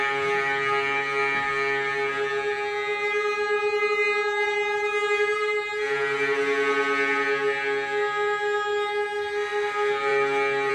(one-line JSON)
{"title": "Ankersmit and Chessex at Tuned City", "date": "2008-07-15 16:19:00", "latitude": "52.48", "longitude": "13.50", "altitude": "39", "timezone": "Europe/Berlin"}